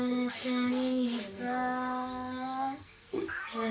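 A young girl singing, holding three long notes at nearly the same pitch one after another, then a short pause and a brief phrase near the end.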